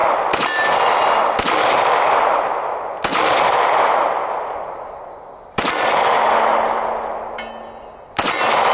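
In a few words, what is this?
pistol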